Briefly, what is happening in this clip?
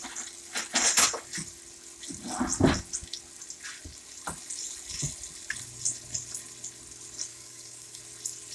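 Flour-dredged chicken fillets frying in hot olive oil in a pan: a faint, steady crackling sizzle. Several sharp clatters break in.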